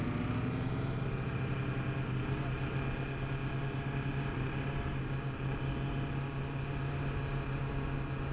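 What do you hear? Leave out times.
BMW S1000RR's inline-four engine under way on a motorcycle.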